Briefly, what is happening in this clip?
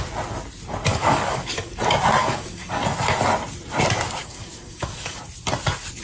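A bare hand mixing mashed boiled potatoes with spices and chopped coriander in a ceramic bowl: soft squishing and rubbing in irregular strokes, with a few light knocks against the bowl.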